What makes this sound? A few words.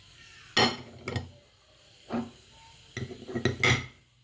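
meat grinder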